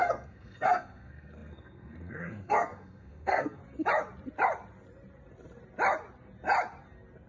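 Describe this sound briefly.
Small dog play-barking at a larger dog: about sixteen short, sharp, high-pitched barks in quick clusters.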